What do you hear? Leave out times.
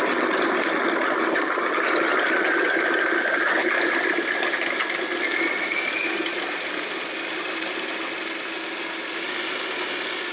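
Food processor running continuously, blending chickpeas, garlic, lemon and water into a thick hummus paste.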